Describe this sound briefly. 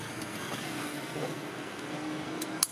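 Motor vehicle engines running in street traffic, a steady hum that swells and fades as vehicles pass, with scattered short clicks.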